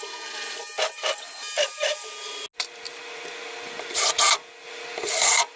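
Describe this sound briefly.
A CNC router spindle drilling into an aluminium sheet with a steady high whine and small repeated ticks.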